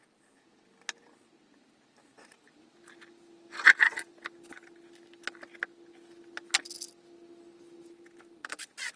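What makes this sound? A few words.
impact driver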